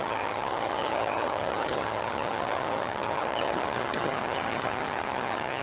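A few sharp wooden knocks as a beehive's wooden outer cover is set on and settled onto the hive boxes, heard over a steady outdoor hiss and low hum.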